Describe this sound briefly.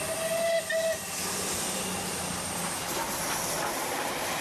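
A passenger train passing close by.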